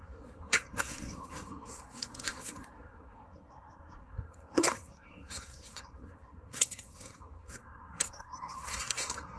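Hands handling small hard objects, making scattered sharp clicks and taps, and rustling a woven plastic sack near the end.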